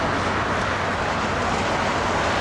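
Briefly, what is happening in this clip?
Boeing 787 jet engines on landing, a steady rush. A low hum early on fades out.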